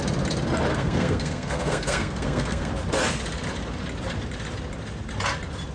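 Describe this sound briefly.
Class 08 diesel shunter's six-cylinder English Electric engine working.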